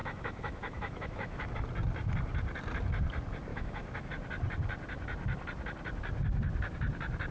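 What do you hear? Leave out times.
French bulldog panting rapidly in a quick, even rhythm.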